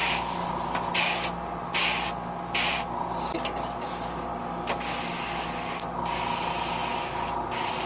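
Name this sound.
airbrush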